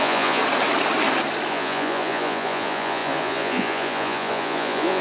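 River water rushing steadily over rapids.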